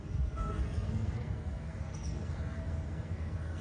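Outdoor city ambience: a low, uneven rumble of wind on the microphone, with a few faint bird calls over it.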